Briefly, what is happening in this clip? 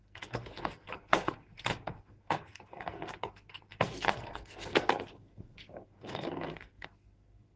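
Bengal cat pawing at a round plastic ball-track toy with a cardboard scratch pad: irregular thunks and clattering knocks of the plastic, coming in short bursts, with the ball rattling around the track.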